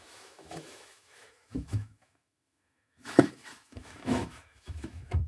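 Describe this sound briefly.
Irregular wooden knocks and thuds with stretches of rubbing and scraping, as boards and tools are handled on a plank workbench.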